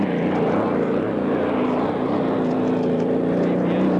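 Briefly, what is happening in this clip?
Unlimited hydroplane racing boat running at speed.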